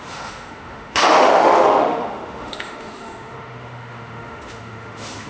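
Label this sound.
gunshot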